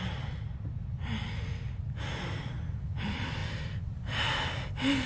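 A person breathing heavily and rhythmically, about one breath a second, growing louder near the end, over a steady low hum.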